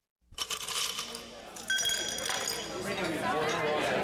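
Bar-room ambience: glasses clinking and ringing, starting about half a second in, then a crowd of voices chattering from about three seconds in.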